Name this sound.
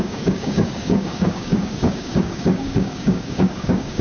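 steam locomotive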